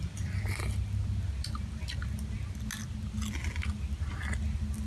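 Biting and chewing grilled small crabs: a scatter of crunches and shell cracks, with one sharper crack about three seconds in, over a steady low hum.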